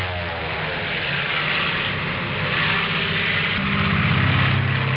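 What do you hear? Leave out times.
An aircraft engine drones steadily over a rushing hiss.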